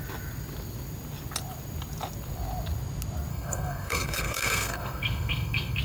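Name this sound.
chopsticks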